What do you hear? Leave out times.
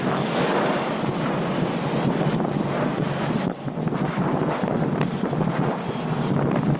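Wind rushing over the microphone of a camera mounted on the outside of a Land Rover LR3 as it drives and slides on snow-covered ice, with tyre and snow-spray noise mixed in. The rushing swells and drops several times, with short lulls.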